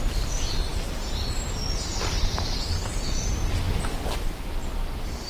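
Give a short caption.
Songbirds singing.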